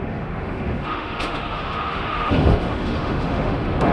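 Steady wind and rolling noise of a road bike ridden on asphalt, picked up by a bike-mounted action camera. A faint thin whine rises out of it about a second in and stops halfway through.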